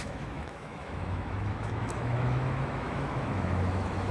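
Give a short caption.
Road traffic.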